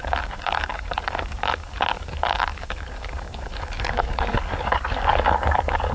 Forest Garden, UK - apple orchard
wasps and flies on the fallen apples
England, United Kingdom, 19 July 2022